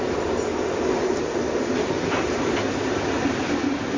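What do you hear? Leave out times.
Pendolino Sm3 electric tilting train running into the station, its rumble growing louder as it comes alongside. A hum underneath falls slowly in pitch as it slows to stop, with a few light clicks from the wheels over the rails.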